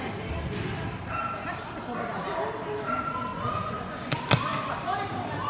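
People's voices in a large, echoing indoor hall, with one sharp knock a little before the end.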